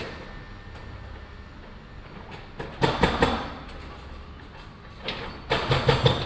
Sec., Nanjing E. Rd., East Dist., Taichung City - Site construction sound
Site construction sound, Traffic sound, Excavator, Binaural recordings, Sony PCM D100+ Soundman OKM II